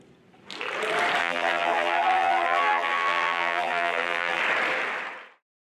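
Audience applauding, starting abruptly about a second in, with a few shouts and whoops over the clapping, then cut off suddenly near the end.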